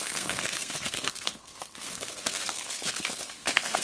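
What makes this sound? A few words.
bubble wrap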